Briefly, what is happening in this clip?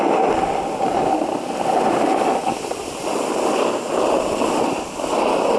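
Snowboard sliding over groomed snow: a rushing scrape that swells and fades several times as the board turns.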